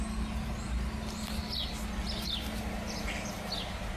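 Small birds chirping: short, high, downward-sliding chirps repeating a couple of times a second, with a single sharp click about one and a half seconds in.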